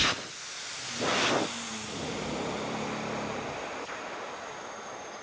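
Compressed air hissing out of the rear Air Lift Dominator 2600 air bags as the air suspension is dumped and the truck lowers. A loud blast comes at the start and another surge about a second in, then a steady hiss slowly fades as the bags empty.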